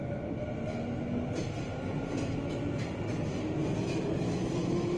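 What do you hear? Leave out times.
Yokohama Minatomirai Railway Y500-series electric train pulling away and running through a subway tunnel, heard at the gangway between cars. Its traction motors whine in several tones rising in pitch as it accelerates, building into loud wheel-and-rail noise.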